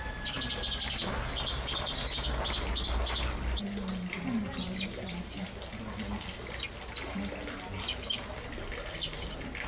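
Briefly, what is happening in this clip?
Small birds chirping and twittering: many short, high calls scattered throughout, over a faint steady background.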